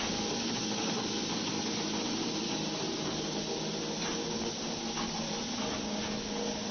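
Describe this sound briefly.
Automated seed-dispensing machine running with a steady hiss and low hum and a few faint ticks.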